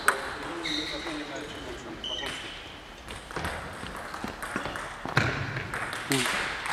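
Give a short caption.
Table tennis balls clicking off tables and bats at irregular intervals, several hits ringing briefly, in a large echoing sports hall.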